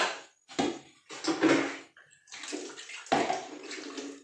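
Water running and splashing in several short spells.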